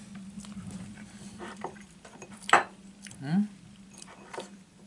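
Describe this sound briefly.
A metal spoon handling a cake on its plate: scattered light clicks and taps.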